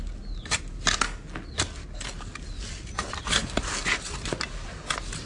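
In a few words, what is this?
digging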